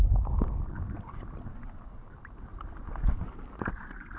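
Wind buffeting the action camera's microphone: a low gusting rumble that eases off in the middle and swells again, with a few light clicks over it.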